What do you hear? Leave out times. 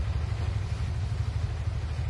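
Heavy rain and traffic wading through floodwater, an even hiss.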